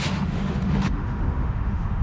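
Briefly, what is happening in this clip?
Wind rumbling steadily on the microphone.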